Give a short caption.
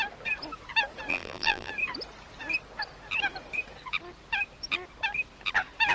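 Mixed flock of common coots and teal and pintail ducks calling: a dense chorus of many short overlapping calls.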